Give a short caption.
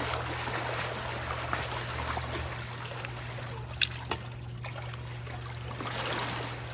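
Pool water splashing and sloshing as a person swims freestyle across a backyard pool.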